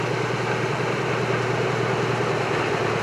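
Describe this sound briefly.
Diesel locomotive of a narrow-gauge train approaching unseen, its engine running with a steady pitch and growing gradually louder over the rush of a mountain stream.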